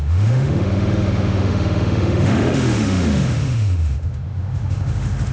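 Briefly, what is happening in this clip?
Sandrail's LS1 V8 engine idling steadily.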